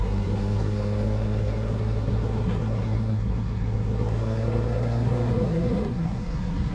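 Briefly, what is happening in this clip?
Diesel engine of a 2000 Freightliner day cab truck pulling under acceleration, heard from inside the cab.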